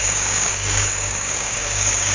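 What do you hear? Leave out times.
High-pressure water jet hissing as it washes through the fins of a dirty air-conditioner evaporator coil: a steady high hiss.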